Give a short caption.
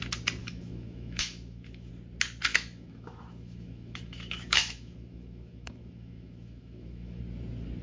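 Sharp metal clicks and clacks of a Smith & Wesson M&P Shield 9mm pistol's stainless slide and polymer frame being handled during reassembly, about fifteen of them at irregular intervals, over a steady low hum.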